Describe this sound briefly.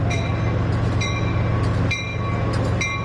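Amtrak Pacific Surfliner passenger train rolling slowly past.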